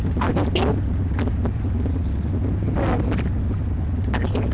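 Steady low rumble of a car's interior, with brief rustling and handling noises as items are moved about close to the phone.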